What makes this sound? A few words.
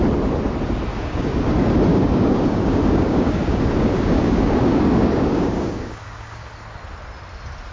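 wind and traffic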